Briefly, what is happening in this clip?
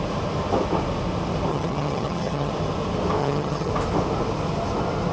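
Stockholm metro train running, heard from inside the carriage: a steady rumble with a few short, sharp clacks from the wheels on the track.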